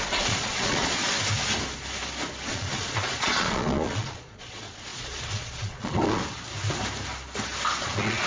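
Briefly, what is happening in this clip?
Plastic wrapping rustling and a cardboard box being handled as a wet-and-dry vacuum cleaner is pulled out of it.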